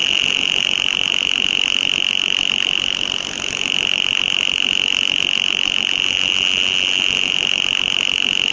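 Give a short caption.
An anti-fly repellent sound.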